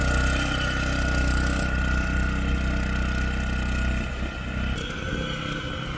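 Small engine of a walk-behind power tiller running steadily as it works the soil.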